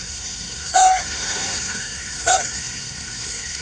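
Macaque giving two short arched calls, rising then falling in pitch, about a second and a half apart.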